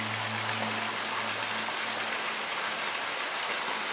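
Steady rain falling on garden plants and grass, an even hiss throughout. A low hum underneath fades out about two seconds in.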